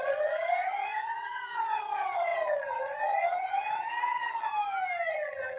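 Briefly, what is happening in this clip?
Sirens of a convoy of fire engines wailing together: several rising-and-falling wails overlap out of step.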